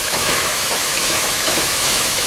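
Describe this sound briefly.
Finely chopped onions sizzling in oil in a pot as they are sautéed.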